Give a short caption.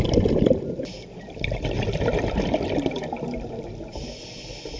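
Scuba diver breathing through a regulator underwater.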